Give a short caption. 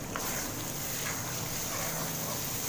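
Onions and spice paste sizzling in hot oil in an aluminium pan. A metal spoon clicks and scrapes against the pan a few times as the masala is stirred.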